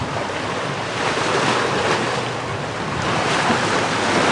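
Sea waves washing around a catamaran under sail, with wind blowing on the microphone: a steady rushing noise.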